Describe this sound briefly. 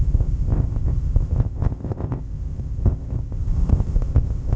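Heavy wind buffeting on the microphone of a moving motorcycle, over the steady low drone of its engine at cruising speed.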